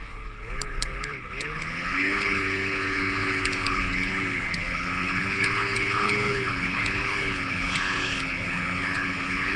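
Ski-Doo Summit X snowmobile's two-stroke engine running under throttle, heard from the rider's helmet: its pitch climbs about one and a half seconds in, then holds fairly steady with small dips. A steady rush of wind runs under it.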